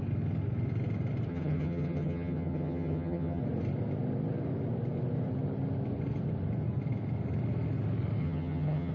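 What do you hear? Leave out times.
Motorcycle engine running steadily through a ride, its low drone continuous.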